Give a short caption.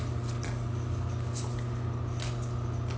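A deck of reading cards being handled and shuffled: scattered soft clicks and snaps of cards, over a steady low hum.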